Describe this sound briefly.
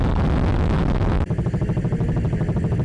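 Wind and road noise on a motorcycle-mounted camera at riding speed.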